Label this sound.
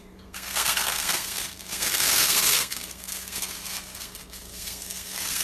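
plastic wrap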